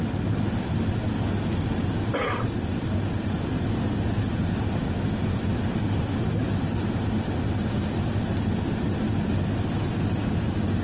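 Steady low rumble inside the cabin of a four-engined Airbus A380 on its descent to land: engine and airflow noise. One brief sharp sound cuts through about two seconds in.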